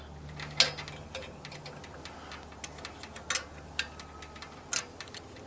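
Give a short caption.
Scattered sharp metallic clicks and taps of pliers working the bolts of a metal antenna mount bracket.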